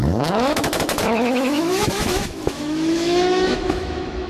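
Car engine revving up in several rising sweeps, with a run of sharp cracking pops in the first second, then settling into a held tone that fades near the end. It is the sound of an intro sting.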